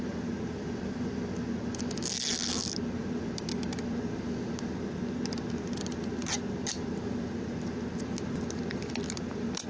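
Printed plastic wrapper sleeve on a toy mystery-pack capsule being torn open and peeled off by hand. There is one longer rip about two seconds in, then scattered sharp crinkles and crackles as the wrapper is worked loose.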